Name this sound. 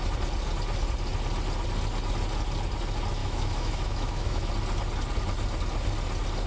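car engine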